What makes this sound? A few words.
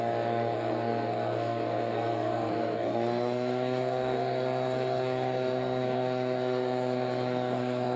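paratrike engine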